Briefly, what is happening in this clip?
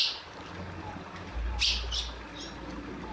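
Female ultramarine grosbeak (azulão) giving its contact call.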